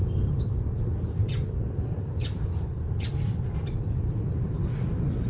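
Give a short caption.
Mechanical pencil lead on drawing paper in short strokes and ticks, over a steady low rumble.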